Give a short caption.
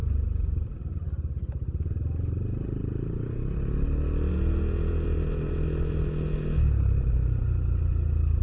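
Yamaha Aerox 155 scooter's single-cylinder four-stroke engine heard from the rider's seat while riding, speeding up and easing off several times as the revs rise and fall.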